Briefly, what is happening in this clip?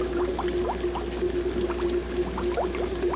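Aquarium air bubbles rising and popping continuously: a dense stream of small bubbly blips over a steady hum.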